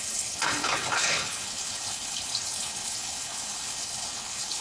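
Chopped sage leaves frying in bubbling melted butter in a pan, a steady sizzle with a louder patch of crackling about half a second in.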